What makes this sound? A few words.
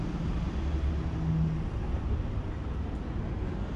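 truck engine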